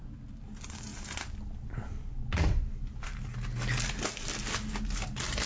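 Plastic shrink-wrap film being torn and peeled off a CD jewel case, crinkling and rustling. The crinkling grows denser and louder over the last three seconds. A single sharp click comes about two seconds in.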